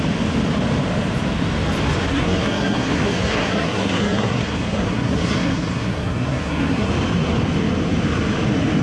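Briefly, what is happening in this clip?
Boeing 737-400's CFM56 jet engines running steadily at taxi power as the airliner rolls along the airfield.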